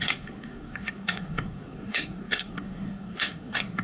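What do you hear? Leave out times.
Alfa Romeo 33 handbrake lever being worked by hand, its ratchet and pawl clicking.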